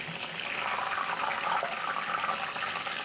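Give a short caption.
Chicken wings deep-frying in duck fat in a wire basket.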